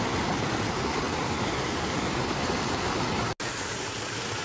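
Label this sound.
stream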